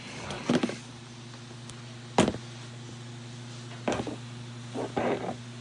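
A few short knocks and bumps of plastic toys being handled, the sharpest about two seconds in, over a steady low hum.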